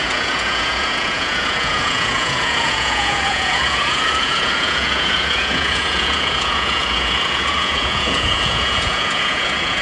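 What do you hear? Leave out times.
Sound-equipped (DCC) model diesel locomotive playing a steady diesel engine sound through its small speaker as a train of mineral wagons rolls past.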